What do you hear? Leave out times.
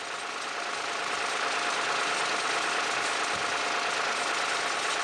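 Vintage belt-driven farm machinery running, a steady dense mechanical hum with many high whining tones.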